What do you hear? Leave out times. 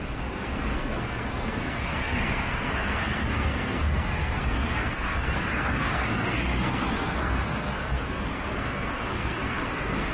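City road traffic: cars and other vehicles passing on wet asphalt, a steady low rumble of engines with tyre hiss.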